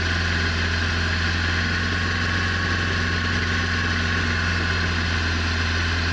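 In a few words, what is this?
motorcycle engine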